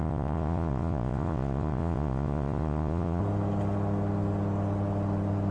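Searey amphibian's rear-mounted pusher engine and propeller running steadily in flight, a constant low drone heard from inside the cockpit.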